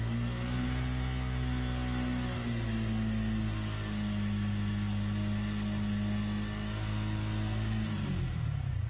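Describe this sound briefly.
Suzuki Gixxer 150's single-cylinder engine revved through its exhaust.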